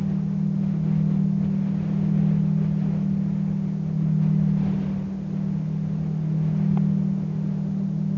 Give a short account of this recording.
On the top of the mountain, the wind is howling in the old installation of the ski station of Chacaltaya, Bolivia. The station was the highest in the world, and stops a few years ago, because of the smelting of the ice (du to global warming). The teleski cable and tube is still there and the wind sing in it! Sound recorded by a MS setup Schoeps CCM41+CCM8 with a Cinela Zephyx Windscreen, Sound Devices 788T recorder with CL8, MS is encoded in STEREO Left-Right, recorded in february 2014 on the top of Chacaltaya Mountain, above La Paz, Bolivia.